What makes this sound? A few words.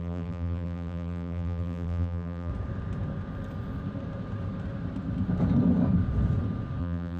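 train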